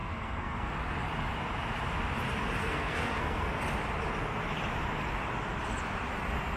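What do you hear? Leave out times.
Street traffic.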